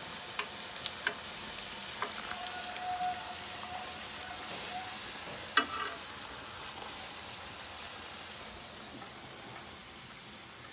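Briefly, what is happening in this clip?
Rose cookie batter deep-frying in hot oil in an iron kadai: a steady sizzle with sharp clicks and taps now and then.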